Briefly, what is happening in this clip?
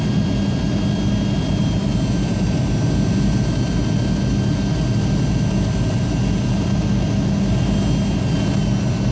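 Yak-42D's Lotarev D-36 turbofan, heard loud from the cabin beside the engine: a steady roar with a low hum and a high whine.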